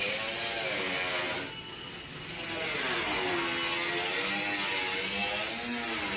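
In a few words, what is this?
spray gun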